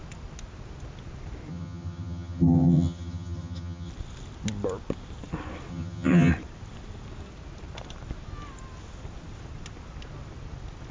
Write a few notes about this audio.
Fire near the campground. Lone Pine, CA, just under Mt. Whitney.